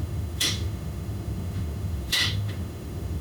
cast iron stove cooling down - cooling down
The sound of the fantastic Morso Stove cooling down
Region Nordjylland, Danmark, 29 February 2020